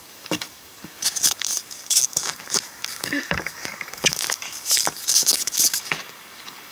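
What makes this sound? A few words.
handling noise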